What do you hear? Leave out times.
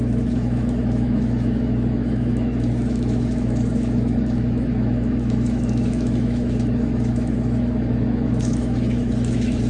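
A steady low hum holding one pitch, with faint scattered crackles above it.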